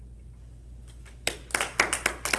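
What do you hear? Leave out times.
A brief round of hand clapping.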